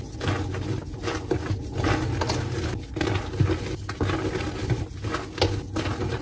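Blue-dyed gym chalk blocks crushed and crumbled by hand: a dry, irregular crunching and crackling as pieces break and crumble into loose chalk powder. One sharp snap about five seconds in is the loudest moment.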